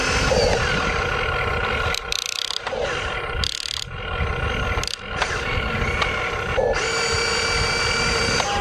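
Huina RC excavator's electric motors and gearboxes whining and grinding as it works its arm and bucket, stopping briefly a few times near the middle.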